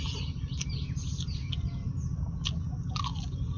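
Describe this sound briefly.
Close-miked eating sounds: a man mixing rice and curry by hand on a banana leaf and chewing with his mouth, with frequent small clicks and crunches. Birds chirp now and then over a steady low background hum.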